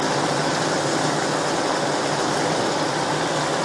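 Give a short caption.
Cream sauce with pork and mushrooms simmering in a frying pan: a steady bubbling hiss.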